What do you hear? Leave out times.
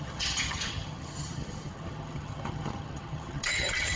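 A handheld fart-noise prank device (the original Sharter) playing loud, wet fart sounds in several short bursts.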